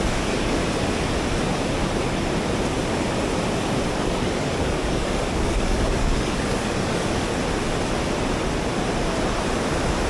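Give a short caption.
Sea surf breaking on the beach in a steady roar, with wind blowing across the microphone.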